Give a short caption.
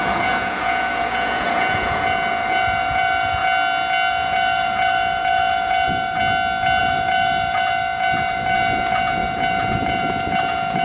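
Ichibata Electric Railway 3000 series electric train running past with wheel and rail noise.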